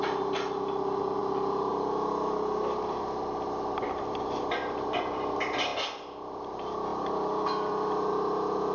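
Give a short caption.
Air-over-hydraulic ram and its air supply running with a steady mechanical hum, pushing up the leaf of a homemade sheet metal brake to bend aluminium.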